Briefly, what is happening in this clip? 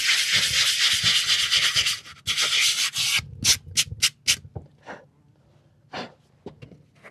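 A farrier's hoof rasp filing the outer wall of a shod horse's hoof in runs of quick back-and-forth strokes, with short pauses between them. This is the finishing dress of the wall after nailing on the shoe.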